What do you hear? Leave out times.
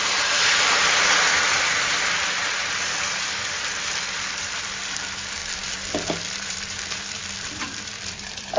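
Batter sizzling in a hot pan: a loud hiss that sets in suddenly and slowly dies down, with a few light knocks of a utensil on the pan.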